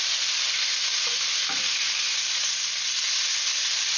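Thick-cut bacon sizzling steadily in a hot frying pan while the strips are flipped with a spatula, with one short knock about halfway through.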